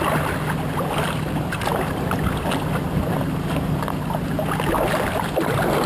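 Kayak paddles dipping and splashing in lake water, with small scattered splashes and water lapping against the hulls. A single sharp knock stands out near the end.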